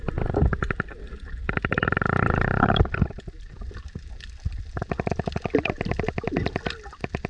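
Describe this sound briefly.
Underwater sound picked up by a submerged action camera: gurgling, bubbling water with many small clicks and crackles that come in bursts.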